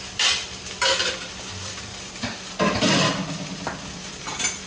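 Metal fork scraping and clinking against a plate as rice is knocked off into a pan: a few separate sharp clinks, with the loudest knock about three seconds in.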